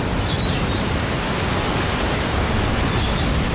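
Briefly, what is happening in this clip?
Steady wind noise on the microphone, heaviest in the low rumble.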